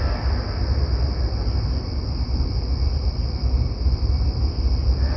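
Steady high-pitched chorus of night insects, over a low background rumble.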